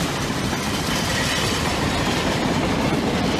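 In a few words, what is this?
steam train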